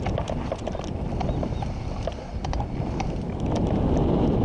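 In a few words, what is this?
wind noise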